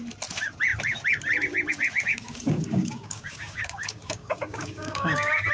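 Poultry calling: a quick run of short, evenly repeated calls, about eight a second, lasting under two seconds, and a second run starting near the end. A few light clicks fall between the runs.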